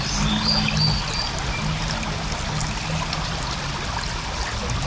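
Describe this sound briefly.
Shallow river running over stones: a faint, steady rush of water.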